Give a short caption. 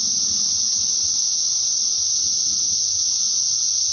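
Loud chorus of Brood X periodical cicadas: a steady, high-pitched, unbroken drone from many insects calling at once in the treetops.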